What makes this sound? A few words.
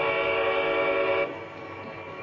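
train horn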